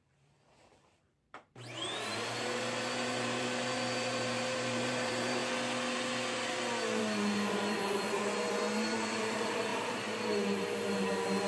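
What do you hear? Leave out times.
Bissell PowerForce Helix upright vacuum with a 10-amp motor: a click.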